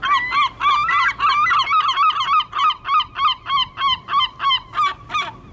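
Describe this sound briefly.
Herring gull giving its long call: a few rising, drawn-out notes.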